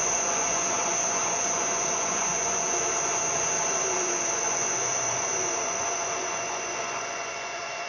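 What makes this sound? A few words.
lathe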